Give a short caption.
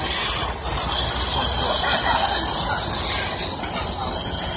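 Skateboard wheels rolling on wet concrete: a steady hiss.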